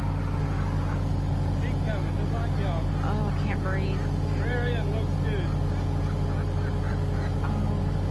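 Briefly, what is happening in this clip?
Takeuchi TL8 compact track loader's diesel engine running at a steady pace while it carries a load. Chickens can be heard over it.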